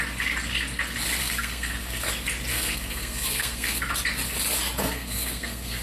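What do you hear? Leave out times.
Plastic cling wrap crinkling as chilled, wrapped chicken rolls are unwrapped by hand, in short clicks and crackles.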